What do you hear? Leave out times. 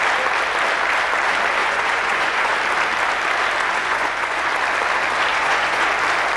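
Audience applauding steadily, a sustained wash of clapping with no let-up.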